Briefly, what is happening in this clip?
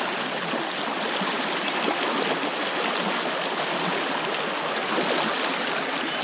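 Shallow creek riffle rushing steadily over rocks, a continuous even wash of moving water.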